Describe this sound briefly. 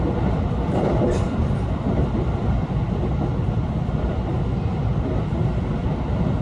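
JR Tokaido Line electric train running at speed, heard from inside the car.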